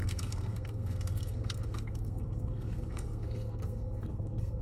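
A person chewing a mouthful of sub sandwich, with small wet clicks and smacks from the mouth. A steady low hum runs underneath from the car they are sitting in.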